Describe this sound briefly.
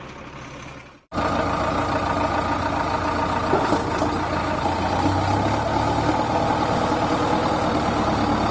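Truck engine sounds running in several edited sections, with birds chirping.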